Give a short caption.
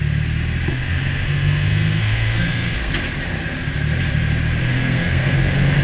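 Triumph Rocket III's 2.3-litre three-cylinder engine pulling away from a stop.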